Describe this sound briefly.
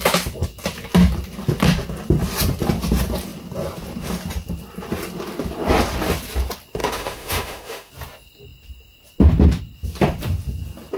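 Cardboard box being opened by hand: flaps and inner cardboard scraping, bumping and rustling in a string of sharp knocks.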